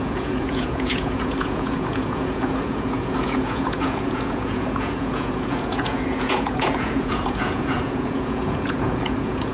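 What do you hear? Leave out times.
Golden retriever eating chunks of apple and pineapple from a plastic bowl: irregular crisp crunches and chewing.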